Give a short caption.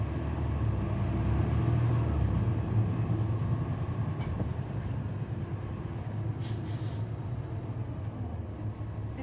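A 2011 NABI 40-SFW transit bus heard from on board, its Cummins ISL9 diesel engine running steadily.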